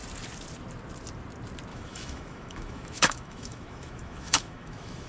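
Two sharp knocks about a second and a half apart, over a steady low rumble.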